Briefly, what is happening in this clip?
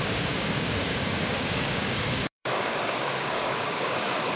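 Steady heavy rush of a large waterfall.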